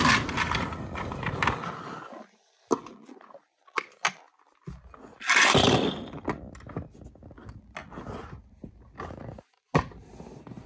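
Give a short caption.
Small plastic Micro Drifters toy cars rattling and clattering inside a plastic toy dump truck as it is pushed along the floor, in several bursts.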